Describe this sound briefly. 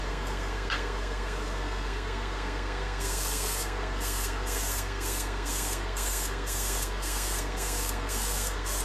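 Aerosol sprayer with a glass jar fogging coating onto a fiberglass bathtub wall, hissing in bursts.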